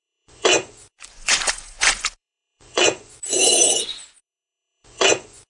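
Miniature clay bricks being laid one by one along a wet mortar bed: a sharp clink each time a brick is set down, three times about two and a half seconds apart, with short gritty scrapes as the bricks are pressed into place.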